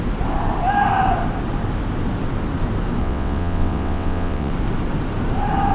Muntjack on Malvern Hills, Malvern, UK - Muntjack
These very shy and infrequent visitors to our area are heard moving across the landscape of the hills on a windy night. I believe there are 2 of these deer in this clip captured with the microphones on the roof of the house.
I have placed the location where I believe the Muntjacks might be.
MixPre 6 II with 2 x Sennheiser MKH 8020s.
England, United Kingdom, 14 June 2021